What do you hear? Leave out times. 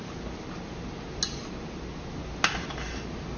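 Spoon stirring a pot of simmering saluyot (molokhia) stew with chicken, clinking against the pot several times over a steady low bubbling.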